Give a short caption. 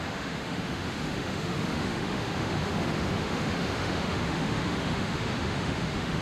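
Ocean surf, a steady rushing wash of waves.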